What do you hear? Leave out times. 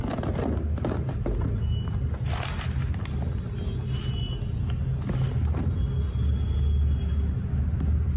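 Cardboard smartphone box being handled and opened: scattered taps, scrapes and rustles.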